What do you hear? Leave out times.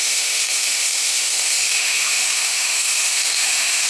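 Tomato sauce sizzling in hot oil in a nonstick frying pan.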